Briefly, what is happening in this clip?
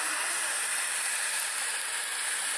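Steady hiss of a small gas burner flame heating the hot cylinder of a homemade Stirling engine.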